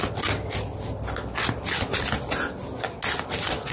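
Tarot deck being shuffled by hand, with packets of cards slapping and flicking together in quick, irregular strokes, about four a second.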